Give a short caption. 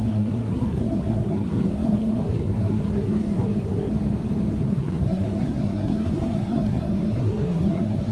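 Steady in-flight cabin noise of an Embraer 175 heard from a window seat: a rush of air and the GE CF34 turbofan engines, with a steady low hum and a fainter, higher steady tone running over it.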